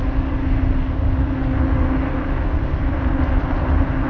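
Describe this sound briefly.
Riding noise picked up by a camera on a moving bicycle: a steady rumble of wind and road noise with a few sharp clicks.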